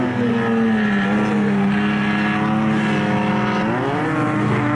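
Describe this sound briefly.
Several folkrace cars' engines revving hard as they race round the track together, many engine pitches overlapping and rising and falling through gear changes and corners.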